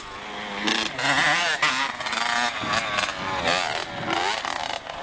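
Motocross bike engine revving up and down as it rides the track, its pitch rising and falling several times.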